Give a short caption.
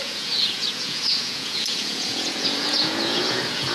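Many small birds chirping busily and without pause, a dense outdoor chorus of short, high notes, with a few sharp clicks here and there.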